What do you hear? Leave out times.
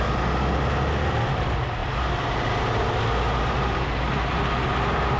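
City road traffic heard from a moving motorcycle: a steady low rumble of engines and road noise.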